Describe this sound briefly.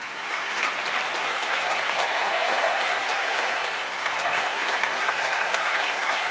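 Opera-house audience applauding at a curtain call, with voices shouting through the clapping.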